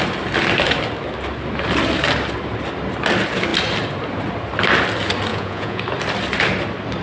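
A deck of oracle cards being shuffled by hand. Faint rustling and clicking of card edges against each other comes in short, irregular spells about every second.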